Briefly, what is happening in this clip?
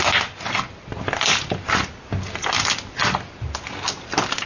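Slime being kneaded and poked with fingers.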